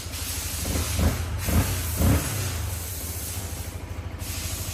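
Yamaha Xabre 150's single-cylinder engine idling with a steady low pulse and hiss. It is revved briefly three times, in quick succession, about a second in.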